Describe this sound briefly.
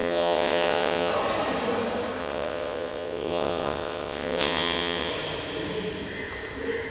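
Indistinct voices in a large sports hall.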